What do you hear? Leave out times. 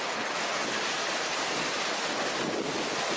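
Hurricane eyewall winds gusting hard, with wind buffeting the microphone.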